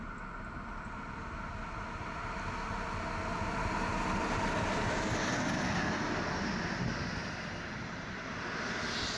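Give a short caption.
Locomotive-hauled passenger train passing close along a station platform.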